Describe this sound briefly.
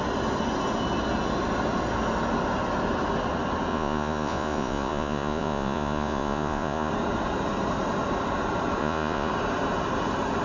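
Steady rumble of jet aircraft noise with a thin, high, steady whine from an Airbus A320 under pushback by a tow tug.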